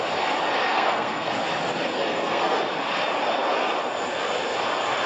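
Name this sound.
jet airliner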